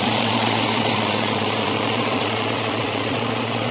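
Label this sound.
tractor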